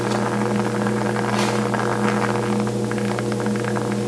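Steady low hum of a running ceiling fan's motor, with a few faint clicks and a brief hiss about one and a half seconds in.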